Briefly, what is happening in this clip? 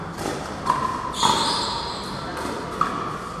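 Pickleball rally: sharp pops of paddles striking the plastic ball and the ball bouncing on the court, four in all, each echoing in a large hall, with shoes shuffling on the court between them.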